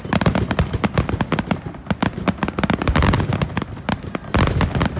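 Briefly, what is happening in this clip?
Aerial fireworks finale.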